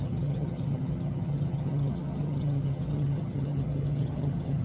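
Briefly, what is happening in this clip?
Small liquid-circulation pump running with a steady low hum while water flows and trickles through plastic tubing into a glass beaker.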